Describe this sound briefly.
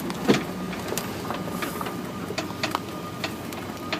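Young Flemish Giant rabbits munching grape leaves and stems.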